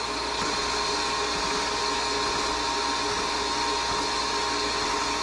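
Wet ring dental vacuum pump running steadily, a constant motor hum and air hiss with a held whine. It is pulling weak suction, about 9 to 10 inches of mercury where a healthy pump sits around 12.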